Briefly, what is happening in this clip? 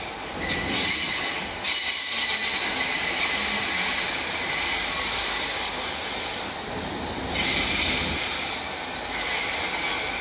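GWR Intercity Express Train (IEP) running slowly along the platform.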